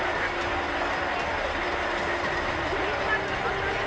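Tatra fire engine running steadily, with a crowd talking behind it.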